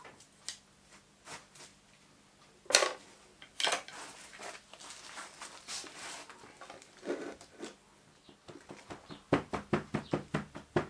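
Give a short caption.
Greensand being scooped from a pile and tipped into a wooden moulding box over an aluminium pattern: the scoop scraping through the sand and sand spilling onto the pattern and board.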